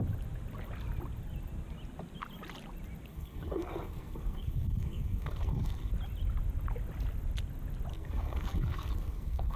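Kayak paddle dipping and splashing in calm lake water, with drips falling from the blade between strokes, over a low steady rumble of wind on the microphone.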